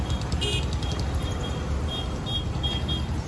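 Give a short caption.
Diesel engines of a convoy of Preet 987 combine harvesters rolling past in mixed road traffic, a steady low rumble.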